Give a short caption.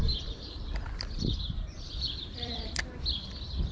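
Small songbirds twittering continuously in quick high chirps, over a steady low rumble.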